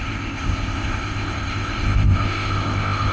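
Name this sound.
tractor engine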